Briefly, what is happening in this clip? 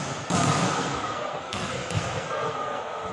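Volleyball bouncing on the hard floor of an indoor sports hall: a handful of sharp thuds.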